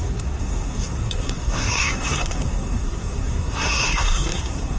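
Fishing reel being cranked in two short bursts, its gears whirring, as a fish is reeled in, over a steady low rumble.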